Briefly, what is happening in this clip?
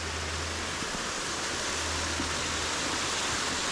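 Rushing creek water.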